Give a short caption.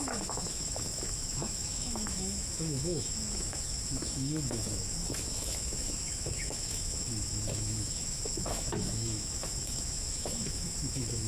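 Steady high-pitched chorus of insects droning without a break, with a few scattered knocks and clacks.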